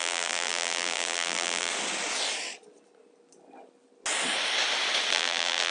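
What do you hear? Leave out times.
Handheld propane torch burning with a steady, even hiss as its flame chars the surface of oak, with small crackles throughout.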